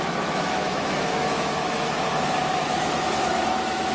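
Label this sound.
freight train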